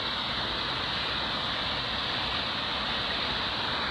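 Floodwater pouring over a low ledge and rushing on, a steady rush of water.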